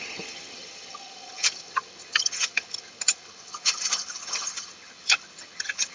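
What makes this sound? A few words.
tongs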